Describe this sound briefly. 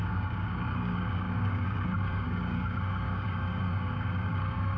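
Off-road vehicle engine running steadily under load on a trail climb: a low, even drone with a thin, slightly wavering whine above it.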